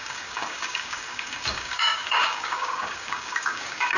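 Chopped onions sizzling in hot oil in a stainless-steel pressure cooker as they are stirred, the start of browning them. Two sharp knocks come about two seconds in, and a smaller one near the end.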